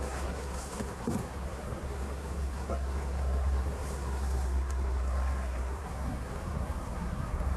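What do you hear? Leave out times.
A colony of Sicilian honeybees (Sicula) in an opened hive, humming with a restless, howling roar. The beekeeper takes this sound as a sign that the colony is queenless.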